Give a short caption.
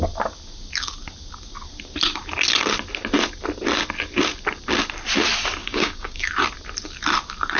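Close-miked chewing of a crunchy chocolate snack.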